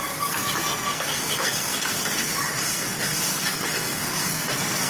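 Noodles frying in a large steel wok, with a steady sizzle. A metal spatula scrapes and clacks against the pan again and again as the noodles are tossed.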